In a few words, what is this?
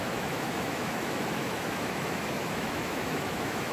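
stream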